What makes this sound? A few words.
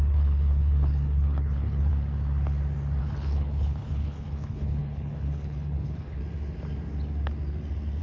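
motor vehicle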